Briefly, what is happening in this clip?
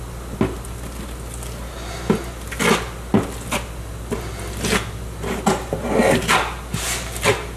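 Small plastic trowel spreading and scraping tile mastic onto a textured wall.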